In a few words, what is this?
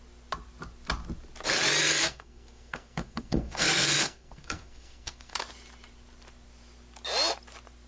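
cordless drill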